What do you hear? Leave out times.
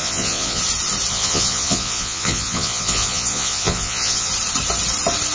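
Onions and shrimp sizzling in oil in a stainless steel saucepan, stirred with a spatula: a steady sizzle with scattered scrapes and taps of the spatula against the pan.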